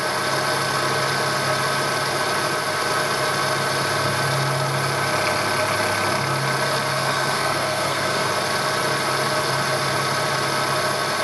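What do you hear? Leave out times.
Milling machine cutting metal with a fine-pitch roughing end mill: a loud, steady machining whine with several high tones over a low hum.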